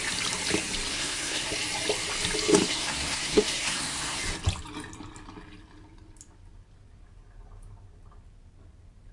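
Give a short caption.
A stream of water pouring into standing water, a steady splashing hiss with a few louder plops.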